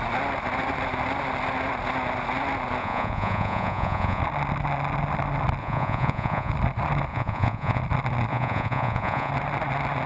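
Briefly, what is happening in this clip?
Race boat's engine running hard at speed, under a loud steady rush of spray and water.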